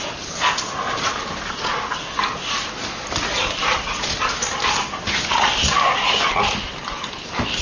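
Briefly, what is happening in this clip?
Two Weimaraners playfighting on a bed: scuffling and sharp clicks from their movements, mixed with short dog vocal noises.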